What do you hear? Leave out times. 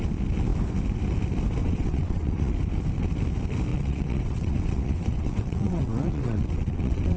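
BMW F800GS parallel-twin motorcycle engine running steadily at cruising speed, with wind noise on the microphone.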